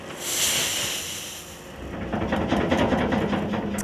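Cat K Series small wheel loader dumping loose material from its raised bucket: a hissing pour starts about half a second in and fades out, then the machine's engine keeps running with a low, steady sound.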